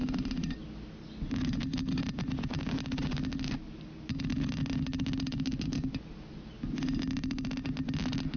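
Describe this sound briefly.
Long fingernails scratching the black foam cover of a microphone, close and loud.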